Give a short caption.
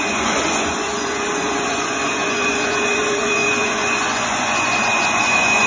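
Dirt Devil Breeze 12-amp upright vacuum cleaner running while it is pushed back and forth over carpet: a steady motor rush with a constant high whine over it.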